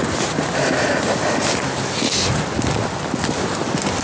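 Footsteps of a person walking on wet paving, a steady run of light steps. A brief hiss comes about halfway through.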